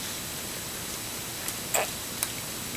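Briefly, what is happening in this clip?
A toddler eating a soft bread bun: a handful of faint, irregular mouth clicks and smacks over a steady low hiss.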